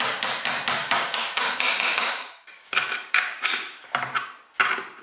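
Ratcheting wrench clicking as a nut is tightened onto a bolt through a chair's wooden back rail: a fast, continuous run of metallic clicks, then shorter runs of clicks with pauses between them.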